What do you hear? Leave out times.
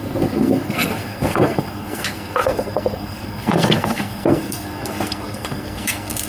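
Metal pipe pieces and a hand tool being handled on a workbench: irregular metallic clinks, scrapes and knocks.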